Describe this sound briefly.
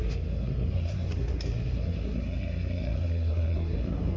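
2011 Polaris Sportsman 850 Touring ATV's parallel-twin engine running under way.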